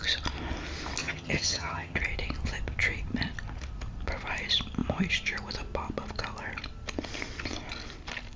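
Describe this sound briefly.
Grape bubble gum being chewed close to a binaural microphone: a steady run of small wet smacks and clicks.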